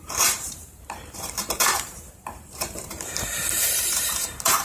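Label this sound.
chisel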